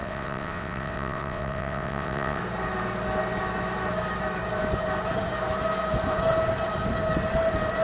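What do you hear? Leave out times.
Case IH 1056 XL tractor's six-cylinder diesel running under steady load while it pulls a tine harrow, with a strong, steady high whine over the engine.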